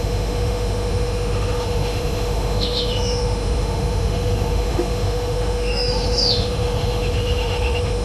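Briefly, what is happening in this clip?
Wild birds calling.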